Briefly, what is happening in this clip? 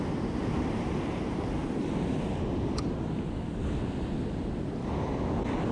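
Surf breaking and washing up a sandy beach, with wind rumbling on the microphone.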